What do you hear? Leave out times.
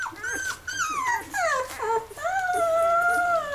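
Eleven-day-old Labrador retriever puppies whimpering and squealing: a string of short, high, falling whines.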